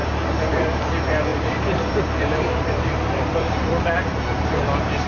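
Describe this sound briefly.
A steady low engine rumble that runs on unchanged, under indistinct voices.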